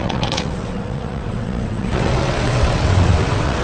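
Car exhaust: a quick run of sharp crackles at the start, then a low engine rumble that swells briefly about three seconds in.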